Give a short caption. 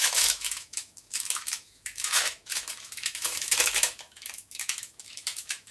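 A spoon spreading and smoothing wet seed crispbread dough thinly over parchment paper on a baking tray.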